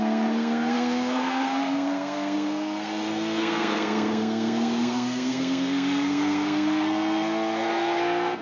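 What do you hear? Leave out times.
Porsche 935 K3 Group 5 race car's twin-turbocharged 3.2-litre flat-six accelerating hard.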